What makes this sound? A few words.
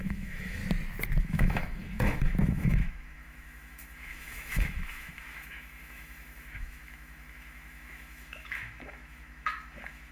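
microphone handling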